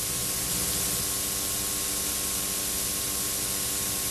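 Steady hiss with a faint, even hum underneath: the background noise of an old VHS tape transfer, with no knocks or other events.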